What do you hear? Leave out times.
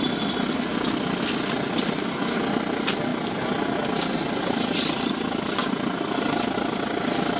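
Medu vadas deep-frying in a kadai of hot oil, with small crackles over a loud, steady low roar that never lets up.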